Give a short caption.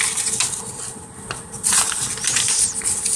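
A sheet of white paper rustling and crackling as it is folded and pressed flat by hand, with irregular short clicks and scrapes against a wooden surface.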